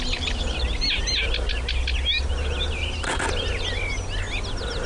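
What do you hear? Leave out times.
Reed warbler singing: a long, jerky run of chattering, rapidly repeated churring and chirping phrases.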